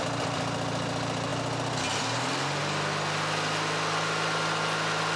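Craftsman 19.5 hp riding mower's Briggs & Stratton engine running steadily, then revving up about one and a half seconds in and holding at a higher speed. It picks up with no hesitation, its carburettor mixture screw freshly adjusted after running too lean.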